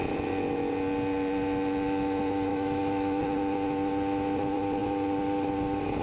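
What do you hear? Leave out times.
Simson moped's two-stroke single-cylinder engine running at steady riding revs, its pitch stepping a few times as the rider shifts.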